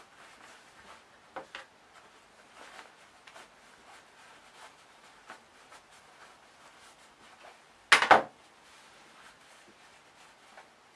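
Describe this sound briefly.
Hands handling a sewn cotton fabric glasses case as the lining is pushed inside it: faint rustling and small taps.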